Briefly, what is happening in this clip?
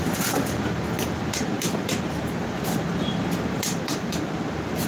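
Irregular sharp clicks and taps, a couple of dozen scattered through, over a steady low hum.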